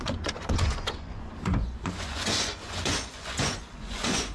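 Footsteps on gravel, about two a second, after a few sharp knocks in the first second.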